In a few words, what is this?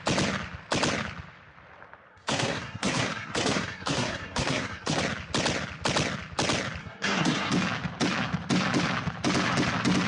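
machine gun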